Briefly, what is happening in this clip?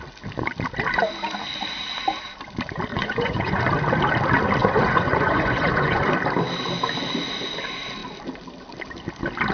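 Scuba diver breathing through a regulator underwater.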